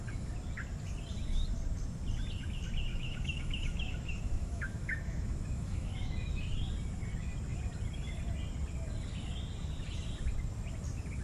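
Birds chirping and calling in short, repeated trills, over a steady high-pitched insect drone and a low rumble.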